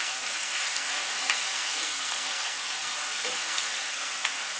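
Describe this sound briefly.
Chicken pieces searing in hot oil in a skillet.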